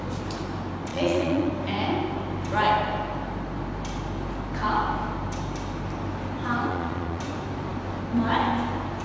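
A woman speaking in short phrases with pauses between them, over a steady low hum.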